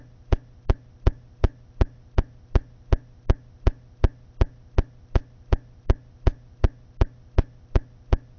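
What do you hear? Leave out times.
Intermittent electrical popping from a faulty live-stream audio feed.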